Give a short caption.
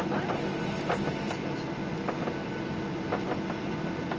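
Cabin noise of a Boeing 737-800 taxiing, its CFM56 engines at idle under a steady hum, with light rattles and clicks.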